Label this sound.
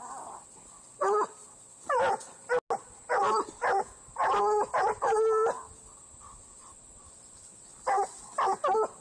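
dog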